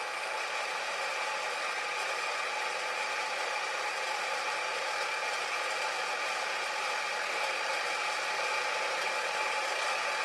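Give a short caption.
Pillar drill running steadily, its bit boring into the wooden body of a bassoon.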